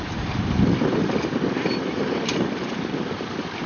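A motor engine running steadily, a low, even rumble.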